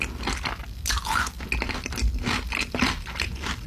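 Close-miked chewing of spicy glazed fried chicken: an irregular run of crunches and wet mouth clicks.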